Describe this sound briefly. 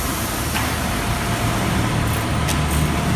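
Steady engine drone of a motor vehicle.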